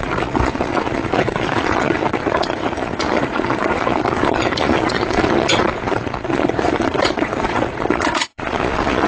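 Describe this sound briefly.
Rain pattering steadily on the tent fabric, a dense run of fine taps.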